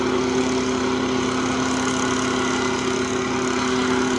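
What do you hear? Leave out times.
Small portable engine-driven machine running at a constant speed, a steady drone that holds one pitch throughout.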